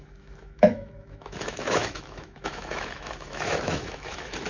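Crinkly packaging rustling and crumpling as newly bought champagne glasses are handled, with a single sharp knock and a short ring about half a second in.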